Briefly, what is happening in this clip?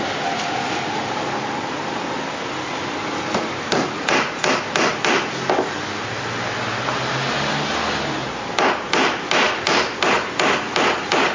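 A small hammer driving a thin nail into a laminated chipboard board. It lands a quick run of about eight blows, pauses.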